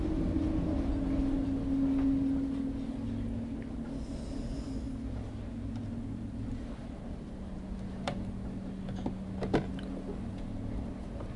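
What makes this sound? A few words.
screwdriver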